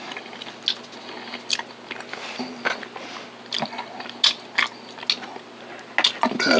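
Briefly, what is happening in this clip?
A person chewing a mouthful of chili close to the microphone: irregular wet mouth clicks and smacks.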